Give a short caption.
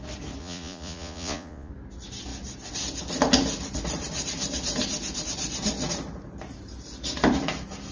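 A toothbrush scrubbing caked-on grime off a stainless-steel gas stovetop around the burner: rapid back-and-forth rubbing strokes, broken by a few short pauses. There are several louder knocks.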